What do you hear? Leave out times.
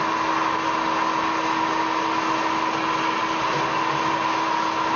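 Automatic stand-up pouch fill-and-seal machine with an auger powder filler running: a steady mechanical whir with a constant hum.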